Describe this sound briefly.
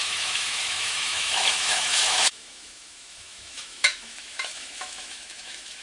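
Honey and starch syrup boiling down in a stainless saucepan, bubbling and hissing while a silicone spatula stirs it; the syrup is being reduced until it will set hard when cool.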